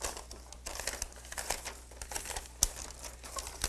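Paper label liner crinkling and rustling as it is handled and fed between the applicator's rollers, with scattered light clicks and a sharper click about three seconds in and another near the end.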